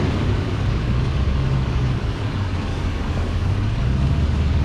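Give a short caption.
An off-road vehicle's engine runs with a low, steady rumble as it drives a rough dirt trail.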